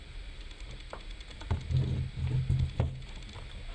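Plastic shrink wrap being torn and peeled off a cardboard box close to the microphone: sharp crackles about a second in, near the middle and near the end, with low bumps of the box being handled in between.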